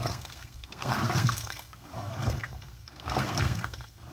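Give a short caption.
Electrolux LDD16 top-loading washing machine agitating at its extra-low water level.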